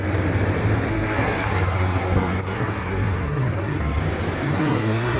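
Honda GX25 small four-stroke OHV engine on a Husqvarna T300RH Compact Pro cultivator, running steadily.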